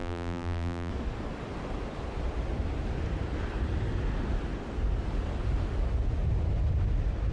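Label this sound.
ocean waves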